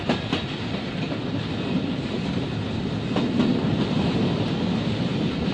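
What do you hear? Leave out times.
Moving train heard from on board: a steady rumble of wheels on rails.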